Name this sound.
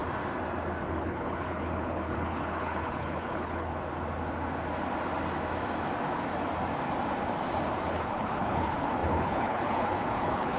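road traffic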